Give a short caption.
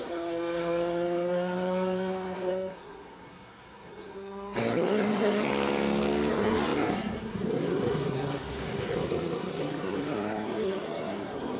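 Sport motorcycle engines revving through corners one bike after another, the engine note rising on acceleration and falling as each bike passes. The sound cuts abruptly between bikes several times.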